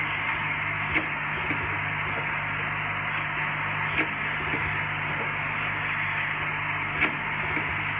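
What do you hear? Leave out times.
Automatic glass-bottle filling and capping machine running: a steady hum and buzz from its vibratory bowl feeders.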